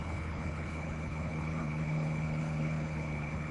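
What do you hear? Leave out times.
Yamaha Tracer motorcycle engine running on the road, heard from the rider's helmet.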